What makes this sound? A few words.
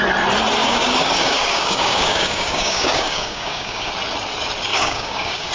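e-bike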